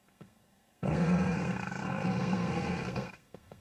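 Tesla Model 3's novelty fart sound, the whoopee-cushion feature of its Emissions Testing Mode, played through the car's cabin speakers: one long drawn-out fart that starts suddenly about a second in and lasts about two and a half seconds.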